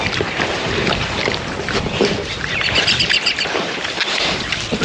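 Idaho pasture pigs biting and chewing at a whole pumpkin, with scattered crunching bites and grunts.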